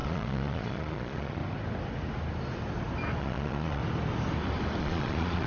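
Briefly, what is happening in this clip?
Boeing 737-800 jet engines running at taxi power as the airliner rolls past: a steady engine noise with a low hum underneath.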